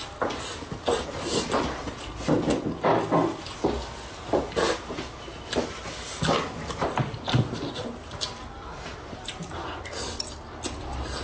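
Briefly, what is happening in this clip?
Close-up eating sounds: chewing and smacking on a mouthful of rice and minced meat, with chopsticks clicking and scraping against a ceramic bowl in irregular sharp clicks.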